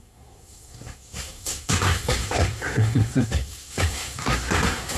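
A grown dog and a puppy play-fighting, scuffling and rustling on a plastic tarp, with short growls, starting about one and a half seconds in and growing louder.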